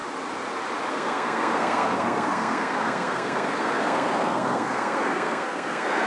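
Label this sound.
ambient noise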